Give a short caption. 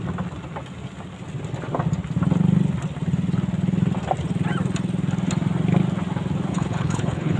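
Small motorcycle engines from a convoy of underbone bikes and a dual-sport bike riding together.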